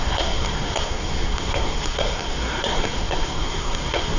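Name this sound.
stylus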